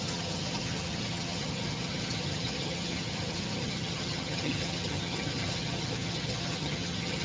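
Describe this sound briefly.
Saltwater aquarium's water circulation: water running and splashing steadily into the tank over a low steady hum.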